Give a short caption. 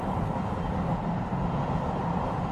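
Tobu 10030 series electric train running between stations, heard from inside the car: a steady rumble of wheels on rail and running gear.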